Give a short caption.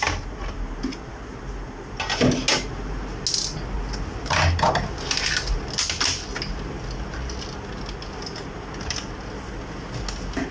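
Irregular clicks, taps and short metallic rattles of a screwdriver and small parts being worked on the sheet-metal chassis of an opened all-in-one computer.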